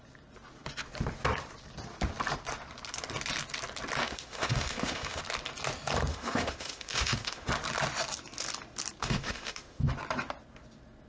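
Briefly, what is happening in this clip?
Trading-card pack wrapper crinkling and tearing as it is opened, with cards rustling as they are pulled out and handled.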